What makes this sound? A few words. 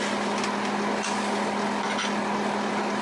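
clock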